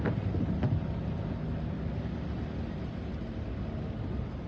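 Car driving on a rain-soaked road, heard from inside the cabin: a steady low rumble of engine and tyres on wet tarmac. Two short knocks come about half a second apart near the start.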